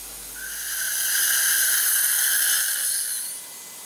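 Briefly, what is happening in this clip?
Dental implant surgical handpiece drilling into the jawbone through a metal guide sleeve: a loud, high-pitched whine with hiss.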